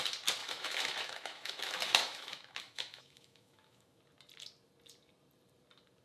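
Plastic bag of dried rice noodles crinkling for about three seconds as the noodles are pulled out of it, followed by a few faint clicks as they are laid in a pan of water.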